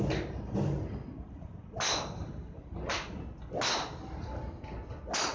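Golf clubs striking balls at a driving range: four sharp cracks, irregularly spaced, with a brief metallic ring, too close together to come from one golfer, with a couple of softer thuds early on.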